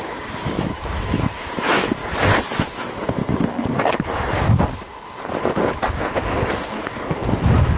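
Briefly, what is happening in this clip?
Cross-country skis sliding and scraping on snow, with pole plants and the jolts of each stride, under steady wind noise on the microphone.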